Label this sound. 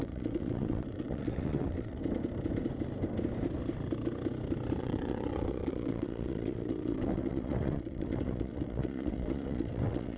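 dirt bike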